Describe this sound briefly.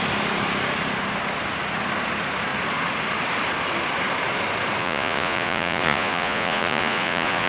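Road traffic passing on a busy multi-lane road: a steady wash of engine and tyre noise that swells briefly as a vehicle passes close, with a single short click later on.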